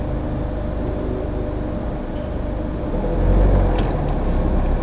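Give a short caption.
Car cabin noise from inside a taxi moving slowly in queued traffic: a steady low engine and road rumble.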